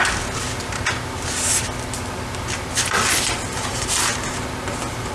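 Stiff cardstock being handled and worked into a slot: several short sharp paper clicks and a few soft rustles.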